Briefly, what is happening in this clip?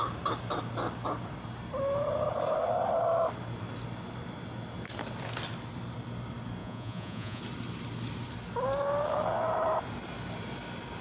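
Steady high-pitched drone of insects on a summer afternoon.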